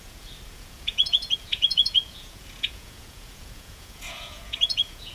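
European goldfinch singing short bursts of quick, high notes: two bursts a little over half a second in and around one and a half seconds in, a single note after them, then one more short burst near the end. Just before that last burst there is a brief rustle.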